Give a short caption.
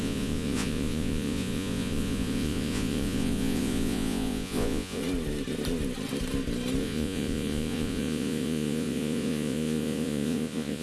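Suzuki motorcycle engine in a homemade go-kart running under way.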